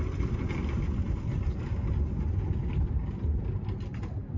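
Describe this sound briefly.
Outdoor street ambience: a steady low rumble of traffic.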